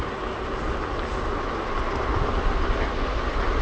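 NIU KQi 2 Pro electric kick scooter riding over a rough path: a steady low rumble and rattle from its 10-inch tubeless tyres and frame, mixed with wind on the microphone, growing a little louder in the second half.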